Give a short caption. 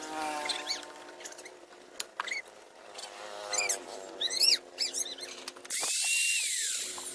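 Electric angle grinder cutting into the plastic casing of a motorcycle ignition coil held in a vise.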